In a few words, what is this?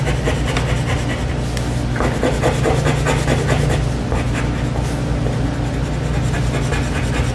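colored pencil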